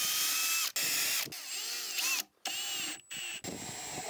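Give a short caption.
Cordless drill-driver running in several short runs with brief pauses between, its motor whine bending in pitch as it drives screws into the wooden boards of a raised bed.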